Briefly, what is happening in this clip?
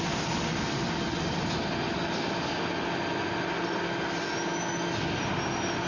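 Steady factory machinery noise: a continuous mechanical hum and hiss with several steady tones, unchanged in level throughout, with a few faint high chirps now and then.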